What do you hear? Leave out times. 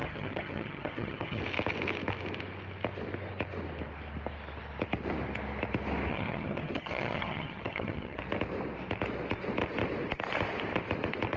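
Fireworks display.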